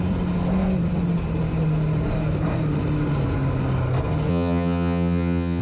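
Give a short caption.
Rally car engine at stage pace, heard on board.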